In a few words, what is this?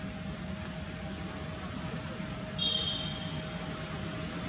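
vehicle engine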